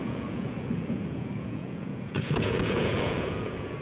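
Aerial fireworks: the rumble of earlier bursts dies away, then three sharp bangs in quick succession about two and a half seconds in, followed by an echoing rumble that fades.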